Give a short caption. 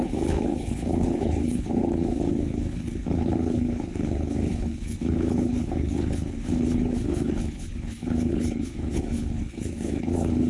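A tabby kitten purring quietly and continuously, in pulses with short breaks between them, while it is stroked under the chin and on the head.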